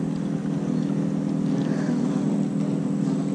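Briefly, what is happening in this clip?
An engine running steadily, a constant hum that holds one pitch without revving.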